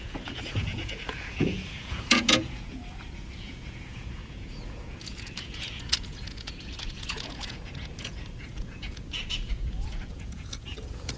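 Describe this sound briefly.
Scattered knocks, clicks and rustles of handling gear aboard a small boat, with a few louder knocks.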